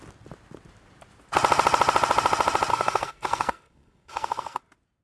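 Airsoft A&K M249 Para electric machine gun firing full-auto, with about ten shots a second and a steady gearbox whine. There is one long burst of nearly two seconds, then two short bursts, and the sound cuts off suddenly.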